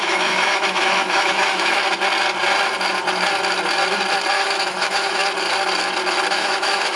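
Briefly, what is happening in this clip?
Pin-on-disc wear tester running: the motor-driven disc spins under a loaded pin that rubs on its wear track. The result is a steady scraping noise over a constant hum.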